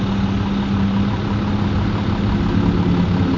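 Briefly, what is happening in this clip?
A steady low engine drone from a motor vehicle running.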